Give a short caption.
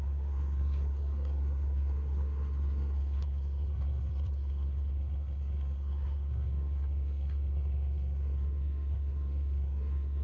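Cummins diesel engine of a 2006 Cyclone fire pumper idling steadily, a deep, even rumble.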